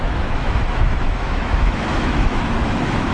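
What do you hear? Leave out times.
Heavy typhoon surf breaking and washing against a breakwater and tetrapods, under strong storm wind that buffets the microphone with a deep rumble.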